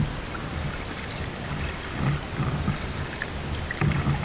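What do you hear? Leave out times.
Kayak being paddled: repeated paddle strokes dipping and splashing in the water, with a few sharp knocks.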